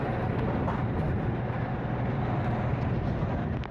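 Golf cart driving along: a steady low rumble of its running gear and tyres. It drops off after a click near the end.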